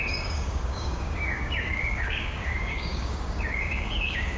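Birds chirping: a string of short, high notes that step up and down in pitch, over a steady low hum.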